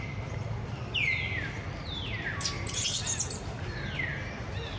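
Repeated high-pitched animal calls, each sliding down in pitch and then levelling off, about a second apart, with a harsher, noisier cry near the middle. A sharp click sounds right at the start.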